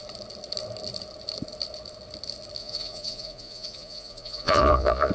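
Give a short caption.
Underwater sound picked up by a camera mounted on a speargun during a breath-hold dive: a faint steady hum with a few soft knocks.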